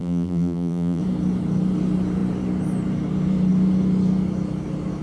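Steady low mechanical hum that swells a little past the middle, with a faint high ticking about four times a second.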